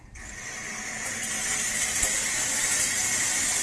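Sliding shade-cloth canopy being drawn along its overhead wire cables by a pull cord, its runners sliding on the wires. A steady mechanical sliding noise starts about a third of a second in and grows louder over the first second, then holds.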